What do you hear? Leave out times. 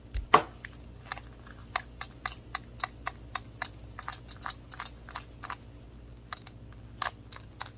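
Gloved fingertips tapping quickly on a small shot glass with a handle.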